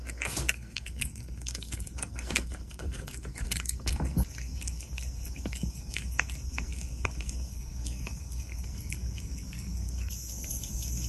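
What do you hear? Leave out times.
Cats eating soft mango pieces: faint, irregular wet chewing and licking clicks.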